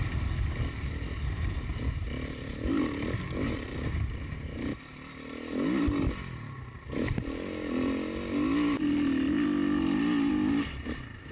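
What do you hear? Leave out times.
KTM 350 XCF-W's single-cylinder four-stroke engine revving hard on an enduro ride, its pitch climbing and dropping again and again as the throttle is opened and shut. A few sharp knocks cut through it.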